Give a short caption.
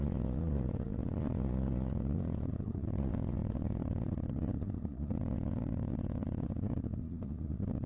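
Triumph Scrambler 1200 XC's parallel-twin engine heard from the rider's seat.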